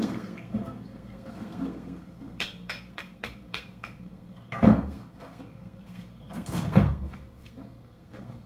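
Kitchen handling clatter: a quick run of light clicks and knocks, then two heavier thuds about two seconds apart, the second the loudest, with a few light clicks near the end.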